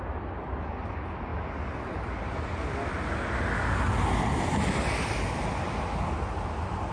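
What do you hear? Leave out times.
A vehicle passing on the road.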